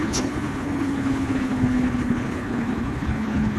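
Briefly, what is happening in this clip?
MI2N double-deck electric train (Z 22500) moving off slowly.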